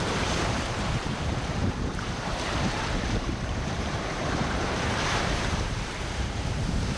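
Shallow surf washing in and out over the sand, a steady rushing wash, with wind buffeting the microphone and adding a heavy low rumble.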